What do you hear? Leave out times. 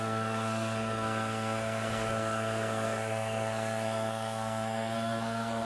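A steady machine hum: a low drone with several fainter steady tones above it, unchanging throughout.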